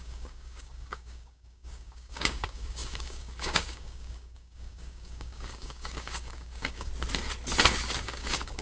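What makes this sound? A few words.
paper leaflet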